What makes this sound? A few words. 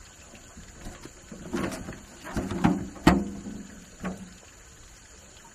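knocks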